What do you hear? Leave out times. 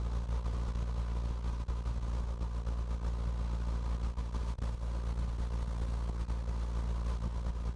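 Fiat 500 Abarth's turbocharged 1.4-litre four-cylinder cruising at a steady light throttle around 2,000 rpm, heard from inside the cabin. The exhaust, a catless downpipe into a twin-muffler Ragazzon cat-back, gives a constant low drone that holds an even pitch throughout.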